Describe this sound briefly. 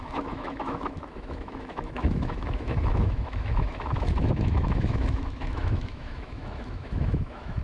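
Mountain bike being ridden over rough trail, with frequent knocks and rattles from the bike over bumps and wind buffeting the microphone.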